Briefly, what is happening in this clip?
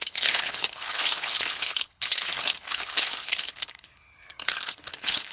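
Sikad-sikad sea snail shells clattering against each other and an aluminium wok as a metal spoon stirs them through with malunggay leaves: a dense, continuous clinking rattle.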